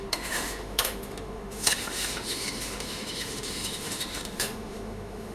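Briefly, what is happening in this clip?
A utensil stirring in small stainless-steel saucepans, scraping and clinking against the metal.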